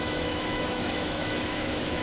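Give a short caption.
Sawmill machinery running: a combination multisaw board and gang edger and its powered roller conveyors, a steady industrial din with a constant machine hum.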